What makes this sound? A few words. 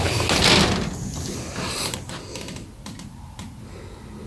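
bird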